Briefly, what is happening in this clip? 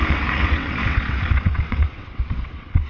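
Four-stroke Yamaha YZ450F motocross bike's single-cylinder engine, heard from on board, revving hard and backing off again and again as the rider accelerates and shuts the throttle. Wind buffets the microphone throughout.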